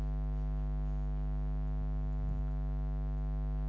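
Steady electrical mains hum: a buzz at about 50 Hz with a long ladder of overtones, fairly loud and unchanging.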